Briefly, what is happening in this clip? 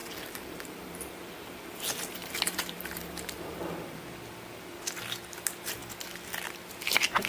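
Clear glitter slime being poked, pressed and stretched by hand: scattered soft sticky clicks, pops and squelches as fingers pull away and the slime stretches.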